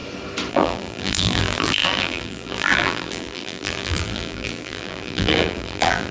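Scattered light knocks, rubs and splashes as a wet baby monkey handles plastic balls in a plastic water scoop during its bath, a handful of separate short sounds.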